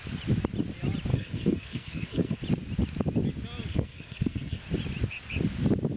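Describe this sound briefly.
Dry grass stems rustling and crackling as they are gathered and laid over a canvas tarp, with scattered sharp snaps of stems early on.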